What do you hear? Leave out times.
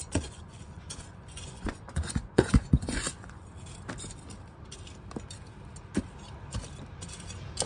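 Metal garden trowel digging and turning compost soil in a plastic storage bin, with scattered scrapes and clicks as the blade hits the plastic sides and bottom.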